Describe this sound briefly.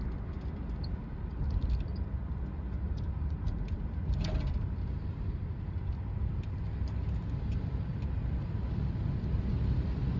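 Box Chevy Caprice driving, its engine and road noise heard inside the cabin as a steady low rumble.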